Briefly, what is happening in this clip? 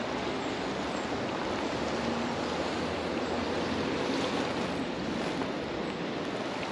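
A river running high after a flood, with a steady rush of water.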